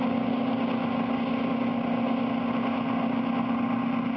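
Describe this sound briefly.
John Deere T560 combine harvester running steadily while harvesting grain: an even drone of engine and threshing machinery with a steady whine over it.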